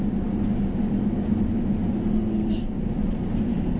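A truck's diesel engine droning steadily under way, heard from inside the cab. A short hiss comes about three-quarters of the way through.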